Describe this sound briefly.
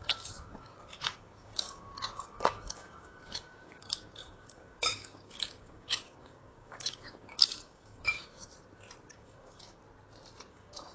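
People eating chicken and pork with rice by hand, heard close on the microphone: irregular chewing, mouth clicks and smacks, and occasional crunches as they bite into the meat.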